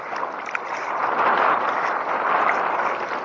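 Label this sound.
water splashing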